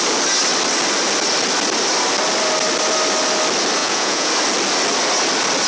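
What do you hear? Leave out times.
Fireworks display: a continuous dense crackle and hiss of bursting shells, steady in level, with no single bang standing out.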